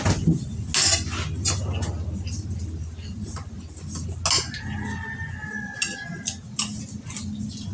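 Metal spoon clinking and scraping on a ceramic plate of rice during eating: a sharp click about a second in, another after about four and a half seconds, and a few lighter ticks between.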